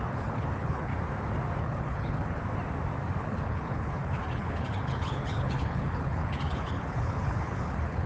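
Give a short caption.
Outdoor park ambience: a steady low rumble with birds calling.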